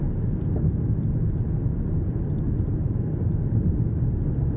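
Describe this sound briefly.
Car driving along: a steady low rumble of engine and tyre noise.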